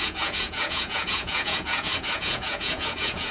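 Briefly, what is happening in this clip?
Hand file rasping back and forth over a buffalo horn walking-stick handle in quick, even strokes, taking the horn down level where gaps still show.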